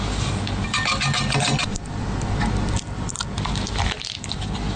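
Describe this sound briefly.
Close-miked kitchen food-prep sounds: utensils clicking, scraping and clinking, and liquid being poured.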